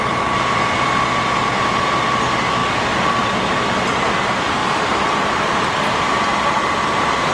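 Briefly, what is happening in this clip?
A fire truck's diesel engine running steadily, with a constant high whine over the rumble.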